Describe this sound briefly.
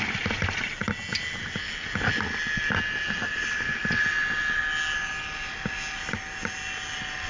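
Irregular light clicks and knocks from the pilot's harness, gear and footsteps while he stands under the paraglider wing after landing, with the motor off.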